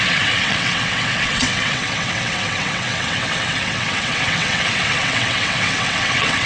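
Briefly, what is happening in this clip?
A pot of spicy stew simmering on a portable gas burner, with a steady low hum and scattered sharp clicks of a wooden spoon knocking against the pot as it is stirred.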